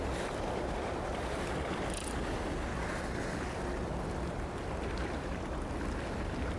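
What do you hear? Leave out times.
Sea waves washing over shore rocks, with wind buffeting the microphone.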